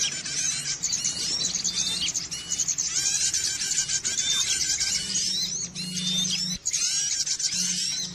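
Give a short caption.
A dense chorus of many small songbirds chirping and twittering at once, busy and overlapping with quick rising and falling notes. It is a bird-lure ('pikat') recording, the sound of a noisy flock of small birds used to draw wild birds in.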